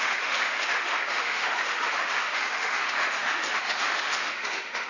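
Audience applauding: many people clapping at once, a dense steady patter that holds at full strength and begins to die away near the end.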